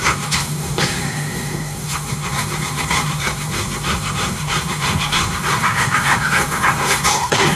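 Kitchen knife cutting a stack of jufka (phyllo) sheets into strips on a countertop: faint, irregular scraping and tapping strokes that come more often in the second half, over a steady low hum. One louder knock near the end.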